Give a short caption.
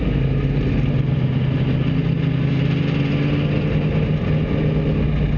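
Bomber-class dirt track race car's engine, heard from inside the cockpit, running steadily with slow rises and dips in pitch.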